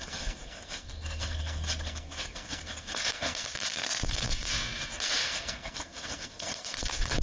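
Small firecrackers (gromovitsy) going off in a rapid string of sharp bangs and crackles: a few scattered pops at first, then a dense, very loud volley about four seconds in and another near the end.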